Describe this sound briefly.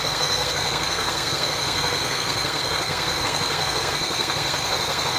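Water pump motor running steadily, with a constant high whine over it.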